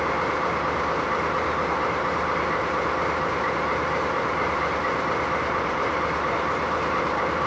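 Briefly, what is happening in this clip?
DD51 diesel-hydraulic locomotive's twin V12 diesel engines idling with a loud, steady drone.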